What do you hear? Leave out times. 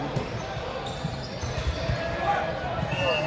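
Indoor volleyball being played in a large gym: ball hits and the short squeaks of sneakers on the hardwood court, under indistinct calls from players and spectators.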